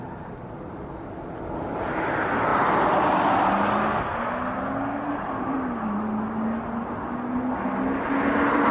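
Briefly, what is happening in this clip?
Toyota Celica with an aftermarket Veilside titanium exhaust accelerating through the gears.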